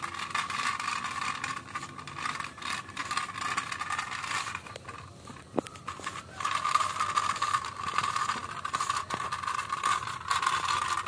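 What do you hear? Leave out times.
Plastic pull-along toy car dragged on a string over rough concrete, its plastic wheels and body rattling and scraping with many small clicks.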